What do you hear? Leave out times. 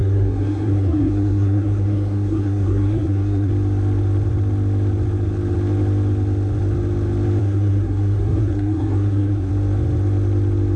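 Small engine running at a constant speed, a steady low hum that does not rev up or down.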